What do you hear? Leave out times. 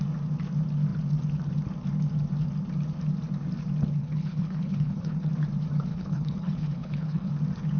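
Chicken deep-frying in a commercial stainless-steel fryer: hot oil bubbling and sizzling steadily with fine crackles, over a steady low hum.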